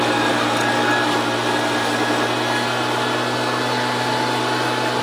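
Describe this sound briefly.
Backpack leaf blower running at a steady high speed: a constant hum over a rush of air.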